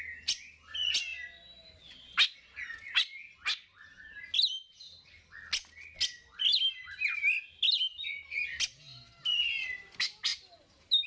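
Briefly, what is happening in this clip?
An oriental magpie-robin singing hard and without let-up: fast, varied whistled and warbled phrases broken by many sharp clicks.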